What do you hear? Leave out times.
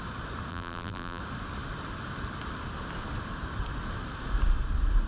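Steady rush of river water.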